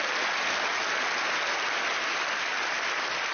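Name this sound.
crowd applause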